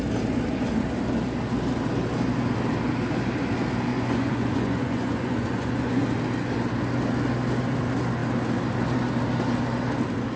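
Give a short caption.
Tractor engine running steadily.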